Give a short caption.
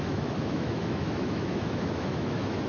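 Whitewater river rapids rushing, a loud, steady wash of churning water.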